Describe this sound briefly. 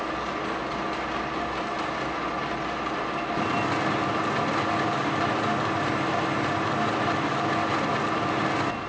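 Metal lathe running, with a steady gear whine over mechanical clatter.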